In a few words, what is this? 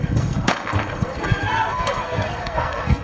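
starter pistol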